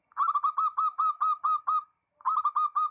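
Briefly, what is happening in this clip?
Zebra doves (perkutut) cooing.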